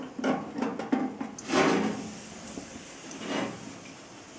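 Water squirted from a spray bottle onto the smouldering sawdust fire at the bottom of a smoking cabinet: two hissing bursts, the louder about 2 s in and a smaller one about 3.3 s in, damping flames. A few knocks from handling the cabinet come first.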